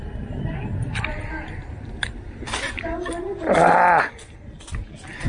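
Wind rumbling on the action camera's microphone, with scattered clicks and rustles of the fish and rod being handled. About three and a half seconds in, a loud short vocal sound lasting about half a second.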